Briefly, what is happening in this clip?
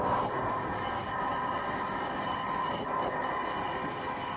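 Electric multiple-unit passenger train arriving alongside a station platform.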